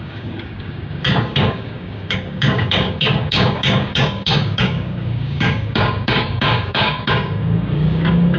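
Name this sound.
hammer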